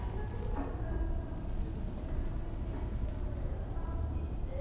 Kochanowskiego, Poznań - gas meter
regular whine and tapping of a gas meter on a staircase of an old apartment building. muffled conversations from behind the door. bit of traffic from the front of the building. (roland r-07)